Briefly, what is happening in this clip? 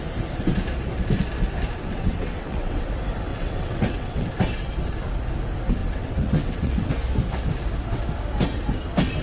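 Train wheels rolling over rail joints.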